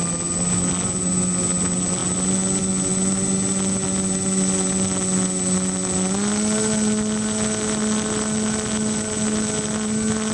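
Twin electric motors and 10x6 propellers of a foam-board RC plane droning steadily, heard from the camera on board with wind rushing past and a thin high whine above. The pitch steps up about six seconds in as the motors speed up, then dips slightly near the end.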